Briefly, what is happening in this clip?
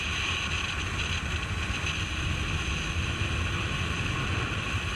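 Suzuki Bandit 1250S motorcycle being ridden on the road: steady wind rush and road noise over the running engine.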